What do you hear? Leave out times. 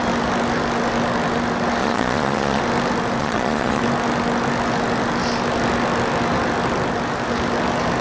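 Steady rumble and wind noise with a constant low hum running through it, typical of the open deck of the QE2 liner with the ship's machinery running.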